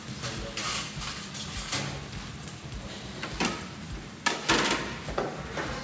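Metal kitchen utensils clattering: a steel ladle taken from a steel utensil holder, then knocking and scraping against a wok. The loudest clanks come about four and a half seconds in.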